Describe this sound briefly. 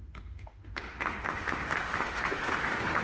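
Audience applauding after a band piece ends: a few scattered claps.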